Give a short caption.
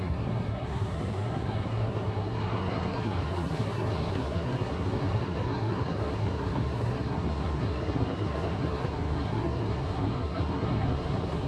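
Caterpillar C13 ACERT diesel engine of a NABI 40-foot transit bus, heard from the rear seats inside the bus.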